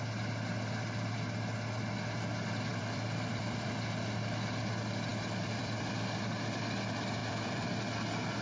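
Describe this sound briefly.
Case IH 2188 combine harvesting soybeans: its diesel engine and threshing machinery running with a steady drone, growing slowly louder as the combine approaches.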